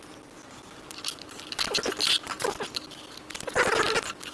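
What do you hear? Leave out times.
Painted plywood dash panel being handled and fitted against a metal cab housing: irregular scraping and rubbing with a few sharp knocks.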